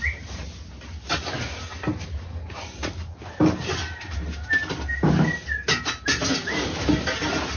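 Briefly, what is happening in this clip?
Scattered knocks and scrapes of firewood being poked and shifted in a wood-fired adobe stove, with short high bird chirps repeating in the background.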